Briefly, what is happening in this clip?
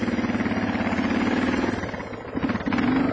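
Single-cylinder dual-sport motorcycle engine running along a dirt trail with a steady beat.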